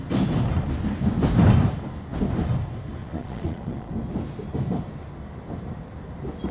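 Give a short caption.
Northern line tube train (1995 stock) running on the rails, wheels clattering.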